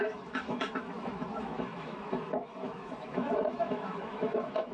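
Chopsticks knocking and scraping against a stainless-steel bowl as mapo tofu is worked out of it onto a plate of noodles: a few sharp clicks close together near the start, then more scattered ones later.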